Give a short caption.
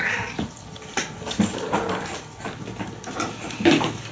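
Cat and kittens meowing in a few short, separate calls.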